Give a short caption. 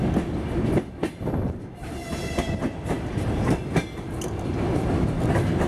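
Passenger train running along the track, heard from aboard: a steady rumble of wheels on rails with a rapid clickety-clack over the rail joints.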